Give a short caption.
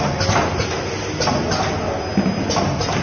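Automatic two-head motion filling and capping machine running: a steady low hum from the conveyor and motors, with irregular clicks and clacks as pump bottles move through the capping heads.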